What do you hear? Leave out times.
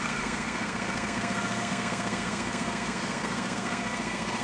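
Boat's outboard motor running steadily at low throttle.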